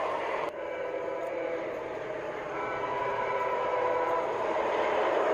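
Lionel O-gauge Amtrak Acela model train running, with a steady rolling noise. About a second in its onboard sound system sounds a horn, held for several seconds. Near the end the rolling noise swells as the train passes close.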